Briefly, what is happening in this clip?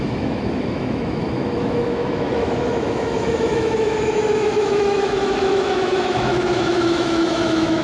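Moscow metro 81-717/714.5M 'Nomernoy' train approaching the platform out of the tunnel, with a steady rumble.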